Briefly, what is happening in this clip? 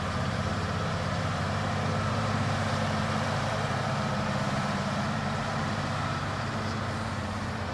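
Caterpillar 235 hydraulic excavator's diesel engine running steadily as the boom and bucket are worked.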